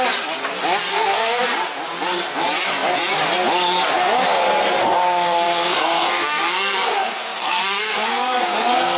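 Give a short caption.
Several 1/5-scale petrol RC trucks racing, their small two-stroke engines revving hard and easing off through a dirt-track corner. Overlapping engine notes rise and fall.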